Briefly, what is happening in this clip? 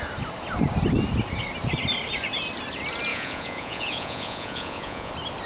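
Birds calling over a steady wetland background, many short chirps scattered throughout.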